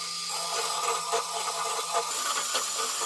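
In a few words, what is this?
welding, drill press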